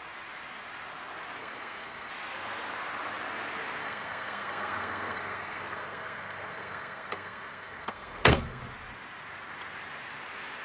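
A car door shut with one loud slam about eight seconds in, after a couple of small clicks, over a steady background hiss.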